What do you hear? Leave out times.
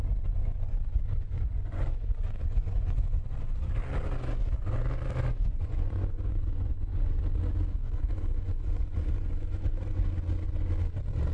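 Formula Offroad buggy's engine revving as it climbs a steep slope, over a loud, constant low rumble.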